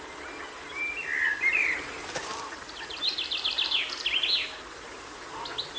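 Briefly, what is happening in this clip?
Wildlife ambience of small birds chirping.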